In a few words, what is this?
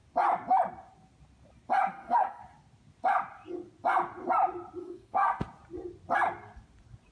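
dog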